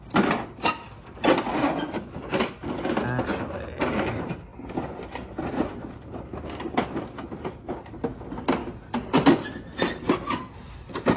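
Hard plastic parts of a vintage G.I. Joe Defiant space shuttle toy being handled: a run of irregular clicks, knocks and scrapes as a hull flap and panel are worked and set down, with a louder knock about nine and a half seconds in.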